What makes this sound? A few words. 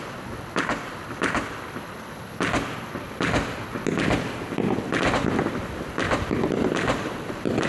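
fireworks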